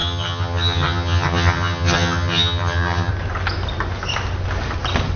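Table tennis balls clicking irregularly off bats and table. A few short high squeaks and a steady low hum run underneath.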